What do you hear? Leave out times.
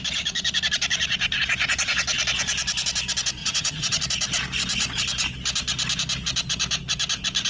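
A continuous dense chorus of rapid rasping pulses from calling animals.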